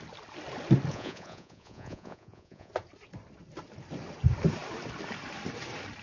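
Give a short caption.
Water splashing and churning as masses of small fish are scooped out of a lift net with a hand scoop net.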